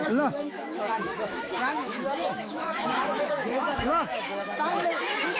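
Crowd chatter: many people talking over one another at once, with no single voice standing out.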